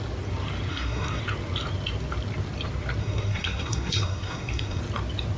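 Slow, close-up chewing of a piece of butter-grilled abalone: soft wet mouth clicks and smacks scattered throughout, a few sharper ones around the middle, over a low steady hum.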